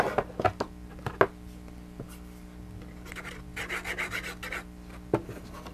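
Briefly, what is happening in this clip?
Stiff cardstock being folded along its score lines and handled: a run of short taps and crackles.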